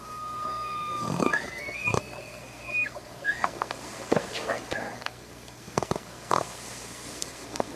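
A faint bull elk bugle: a held note that climbs to a high whistle about one and a half seconds in and breaks off, followed by a few short grunting chuckles. It is the bull answering a call.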